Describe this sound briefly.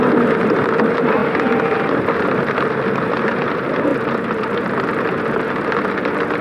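Car driving in the rain: a steady mix of engine noise and tyre hiss on wet road, with a constant hum.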